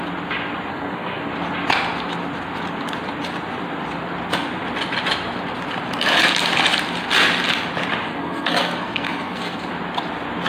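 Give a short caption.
Cardboard toy packaging being handled.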